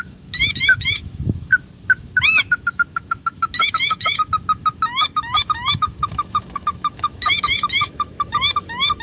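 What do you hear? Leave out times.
Crakes (burung tikusan) calling.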